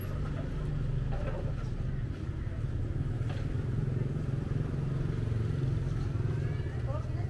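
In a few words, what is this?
engine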